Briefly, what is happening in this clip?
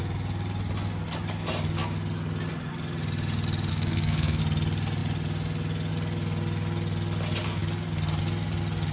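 Yanmar mini excavator's diesel engine running steadily.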